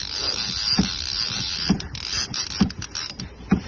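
Fishing reel being cranked hard against a hooked fish: gears clicking, with a dull knock about once a second as the handle turns.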